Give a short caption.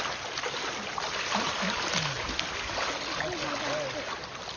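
Steady rush of river water, with faint voices now and then.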